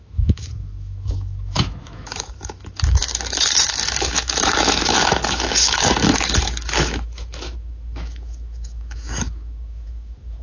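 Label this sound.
foil wrapper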